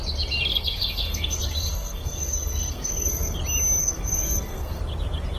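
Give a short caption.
Birds chirping and singing over a steady low rumble.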